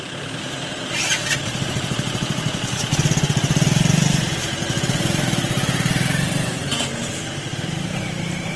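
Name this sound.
jeep engine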